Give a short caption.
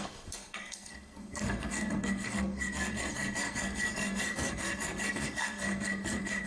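Small hand file rasping in quick, even back-and-forth strokes, filing a square hole in a metal screw-head disc clamped in a bench vise, with a steady metallic ring under the strokes.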